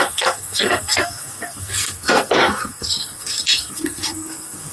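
Silicone spatula stirring and scraping around a nonstick wok, a string of short soft scrapes and taps, the loudest two about two and a half seconds in, as dried red chillies and black cumin seeds are turned in hot mustard oil for a tempering.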